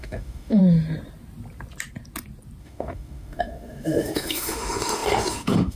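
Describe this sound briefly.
A person drinking water from a plastic cup: wet mouth sounds of sipping and gulping.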